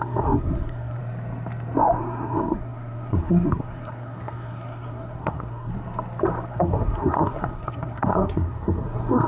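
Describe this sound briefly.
Underwater sound of a band-powered speargun firing.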